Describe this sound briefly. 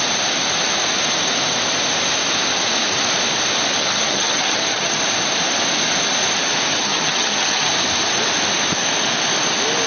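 Steady rush of water overflowing the Tai Tam Tuk Reservoir dam's spillways and pouring down the dam face: the reservoir is spilling over after heavy rain.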